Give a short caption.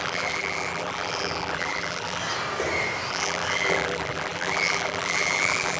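Several electric RC off-road race cars lapping a track: high motor whines that rise and fall over and over as they accelerate and brake, over a steady hiss of tyres on the floor. There are a few short knocks, and the hall adds echo.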